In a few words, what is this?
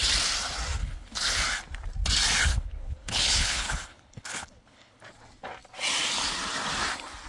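rubbing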